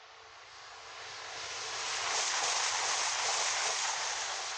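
CrossCountry Voyager diesel train passing through the station at speed without stopping: a rushing noise with a low hum beneath it that builds over the first two seconds, is loudest for about two seconds as the train goes by close, then fades near the end.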